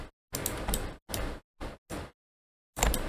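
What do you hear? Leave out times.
Computer mouse clicks and keyboard taps in about nine short bursts, each cutting off into dead silence between them.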